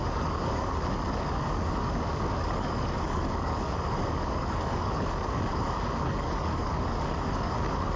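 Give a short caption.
Cessna 172 engine and propeller droning steadily in flight.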